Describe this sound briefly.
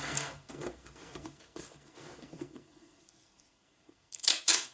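Gaffer tape being pulled off the roll and torn off in short rips, several times over, to tape down the lid of a small wooden box. Now and then a sharp knock as the box is handled on the bench.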